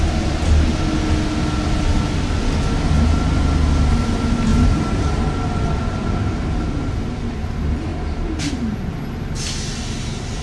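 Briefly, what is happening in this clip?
Engine and road rumble heard from inside a moving vehicle.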